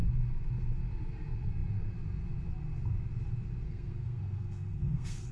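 Solaris Urbino 12 Hydrogen fuel-cell electric bus running: a low rumble with a faint steady whine that slowly gets quieter. Two short bursts of hiss come near the end.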